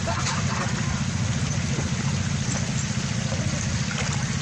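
A small motor running steadily in the background with a fast, even pulse, and a few faint clicks.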